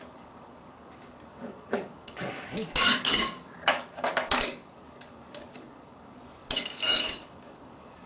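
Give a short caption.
Steel open-end wrench clinking and clanking against the nuts and threaded steel rods as nuts are tightened on the alternator hub. The clinks come irregularly, singly and in short clusters, some ringing briefly.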